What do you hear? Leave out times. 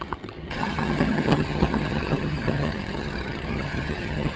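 Mountain bike ridden along a dirt woodland singletrack: steady rolling noise from the tyres on the dirt.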